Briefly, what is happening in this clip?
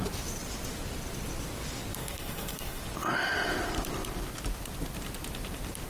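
Light clicks and taps of fingers handling a small plastic connector and thin wires on a camera gimbal.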